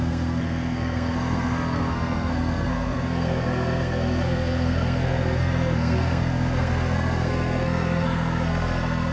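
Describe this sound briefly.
2019 Bobcat S70 skid-steer loader's small three-cylinder Kubota diesel running steadily as the machine drives and works its bucket.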